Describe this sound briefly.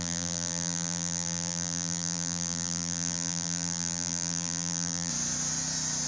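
Norwood portable bandsaw mill running at speed, its gasoline engine driving the band blade as the sawhead cuts along a log.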